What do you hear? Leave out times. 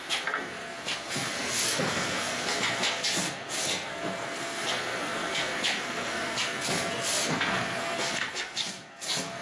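Woodworking machinery running in a board factory: a steady hiss of machine noise, with frequent sharp clacks and knocks as boards are handled and fed through.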